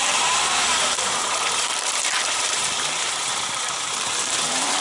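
Dacia Duster SUV's engine running as it crawls through deep mud ruts, its hum rising and falling with the throttle under a steady hiss.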